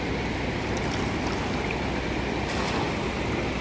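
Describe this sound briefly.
Steady rushing of the Teesta River's fast, muddy current, with wind on the microphone.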